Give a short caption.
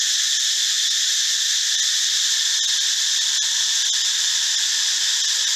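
Male cicada calling.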